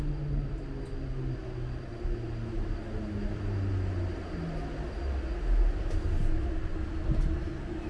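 Subway train braking into a station: the electric drive's low tones step down in pitch over the car's rumble as it slows almost to a stop, leaving a steadier hum near the end.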